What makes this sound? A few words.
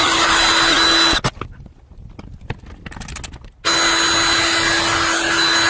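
drill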